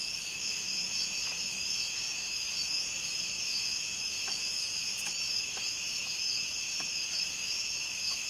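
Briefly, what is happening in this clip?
Steady chorus of insects chirring high and shrill without a break, with a few faint light taps.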